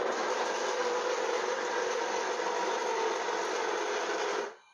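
A 3D-printed 1/9-scale RC M1A2 Abrams tank's upgraded drive system running: the electric drive motors whir and the tracks rattle on a wooden floor as the tank turns in place. The sound cuts out briefly near the end, then starts again.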